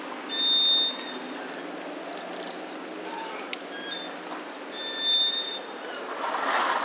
SBG, Carrer Vell - Entrada al pueblo
Tarde lluviosa de domingo a la entrada del pueblo.
St Bartomeu del Grau, Spain, 14 August 2011